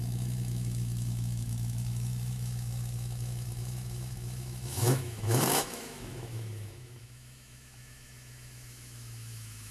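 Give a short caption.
The GM 383 cubic-inch V8 crate engine of a 1955 Chevrolet 3100 pickup idling steadily.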